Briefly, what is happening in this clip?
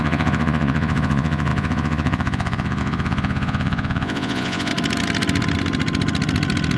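Single-cylinder diesel engines of two-wheel walking tractors running under load while hauling rice trailers.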